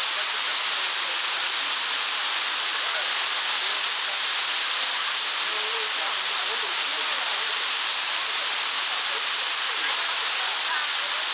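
Waterfall pouring down close by, a steady hiss of falling water and spray.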